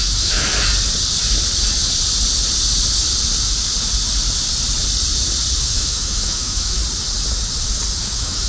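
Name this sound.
insects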